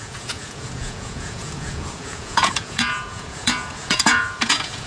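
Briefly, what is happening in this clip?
Egg being cracked against the rim of a stainless steel pan.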